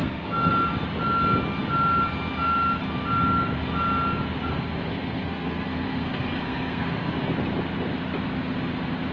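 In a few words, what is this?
backup alarm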